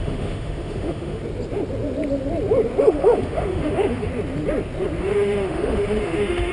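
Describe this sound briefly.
Distant whine of an RC racing catamaran's brushless electric motors running out on open water. The pitch wavers up and down with the throttle.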